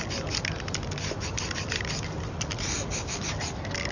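Spray painting on a canvas: quick short hisses from an aerosol spray-paint can mixed with paper being rubbed and pressed over the wet paint, several strokes a second.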